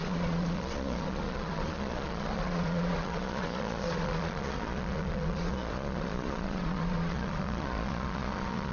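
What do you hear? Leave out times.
Steady low drone of a car ferry's machinery heard inside the ship, a constant hum that swells and dips slightly over a deeper rumble.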